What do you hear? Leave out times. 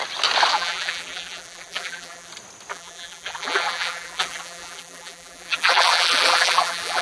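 Water sloshing and splashing in irregular bursts at the side of a fishing kayak as a landing net is worked in the water.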